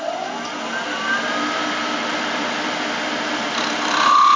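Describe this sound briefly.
Wood lathe running while a turning tool cuts a small softwood spindle, scraping and rubbing against the spinning wood.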